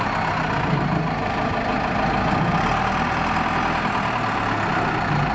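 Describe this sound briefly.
The Case 580 Super L backhoe's Cummins 3.9-litre four-cylinder turbo diesel runs steadily while the machine drives along.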